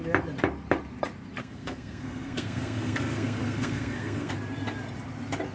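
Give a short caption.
Heavy meat cleaver chopping mutton on a wooden log chopping block.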